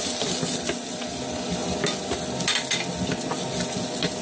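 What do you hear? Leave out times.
Diced potatoes, carrot, mushrooms and onion sizzling in oil in a nonstick wok. A wooden spatula stirs them, scraping and knocking against the pan now and then.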